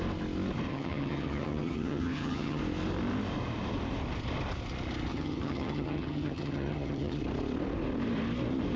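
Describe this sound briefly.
Beta 390 Racing enduro motorcycle's single-cylinder four-stroke engine under way, its revs rising and falling over and over as the throttle is worked.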